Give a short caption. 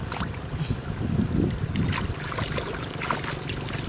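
Gloved hands splashing and sloshing in shallow muddy water while grabbing at a catfish, in irregular bursts.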